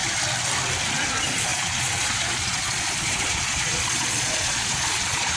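Water from the three spillways of a wall fountain falling into its shallow basin: a steady splashing rush.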